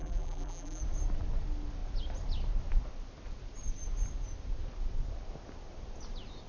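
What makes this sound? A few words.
bird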